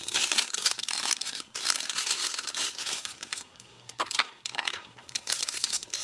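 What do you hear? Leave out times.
Instant ramen being handled and prepared: scattered clicks and knocks, crinkling, and stretches of rushing liquid, over a steady low machine hum.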